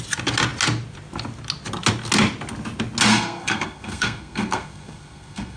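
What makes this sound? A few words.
cordless drill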